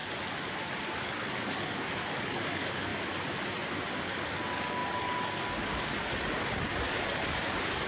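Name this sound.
rain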